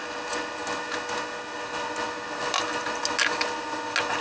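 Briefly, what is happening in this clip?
Handling and fitting a bench power supply's heatsink board and metal chassis back together: irregular clicks and knocks of metal and plastic parts over a steady hum.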